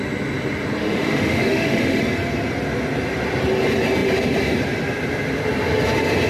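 Westbahn Stadler KISS double-deck electric multiple unit departing, its carriages rolling steadily past the platform as it gathers speed, with a faint whine that slowly rises in pitch.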